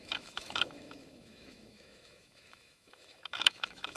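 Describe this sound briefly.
Mountain bike rolling along a dirt trail.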